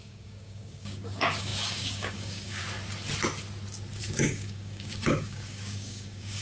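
Fork clicking against a plate as food is picked up: four sharp clicks spread over a few seconds, the loudest about two-thirds of the way through, over faint room tone.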